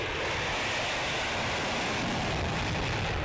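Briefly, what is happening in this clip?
Twin afterburning turbofan engines of an F-22 Raptor at takeoff power.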